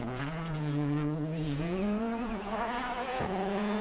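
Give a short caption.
Ford Puma Rally1 car's turbocharged four-cylinder engine revving hard as the car slides on loose gravel. Its pitch climbs and drops sharply several times with the gear changes and lifts.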